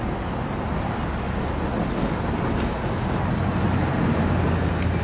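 Steady rumble of motor-vehicle traffic, with a low engine hum coming in and growing louder from about halfway through.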